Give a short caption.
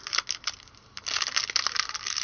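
Foil wrapper of a baseball-card pack being torn open and crinkled by hand: a few light crackles.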